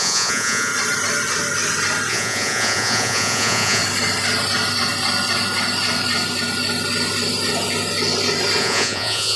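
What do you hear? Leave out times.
Large band saw running and ripping mahogany planks: a steady hiss of the blade through the wood over the machine's hum, changing in tone several times.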